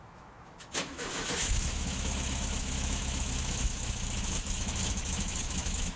1970 VW Bug Engine Starting Sputtering
Using a Zoom H2n to record the sound of my 1970 VW Beetle as I started it.